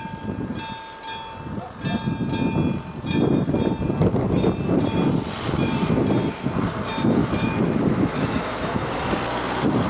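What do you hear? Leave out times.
Level-crossing warning bell of an AŽD 71 crossing ringing in an even rhythm, the sign that the crossing is closing for an approaching train. Under it, road vehicles rumble over the crossing, with wind on the microphone.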